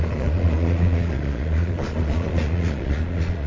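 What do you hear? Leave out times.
Diesel freight train passing close by.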